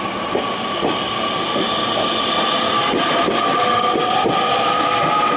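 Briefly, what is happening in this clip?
Nishitetsu 3000 series electric train pulling away from a station. Its traction motors give a rising whine as it accelerates, and the wheels clack over rail joints as the cars pass.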